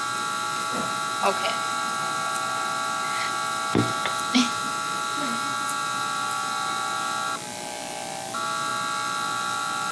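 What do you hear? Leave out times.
Steady electrical buzz of several thin tones, heard through the sound system.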